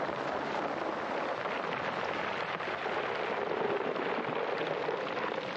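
Sea surf washing onto the beach: a steady, even hiss of breaking waves.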